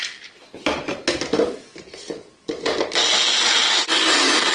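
Handling clicks and knocks as the cup is fitted onto a small personal blender's motor base, then the blender running in two pulses with a short break between, grinding soaked urad dal with very little water into a coarse paste.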